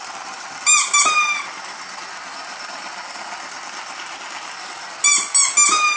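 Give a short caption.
A puppy's squeaky dog toy squeaking as he mouths it.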